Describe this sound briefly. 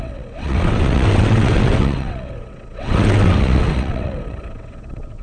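Heard from a camera on board a coroplast profile F-18 RC plane: its electric motor and propeller run with a steady whine.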